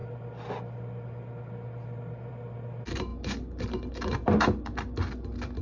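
A steady low hum, then, from about halfway, a metal spoon scraping and clicking against a wire-mesh strainer as it pushes aloe vera gel through, with one sharp loud click partway through.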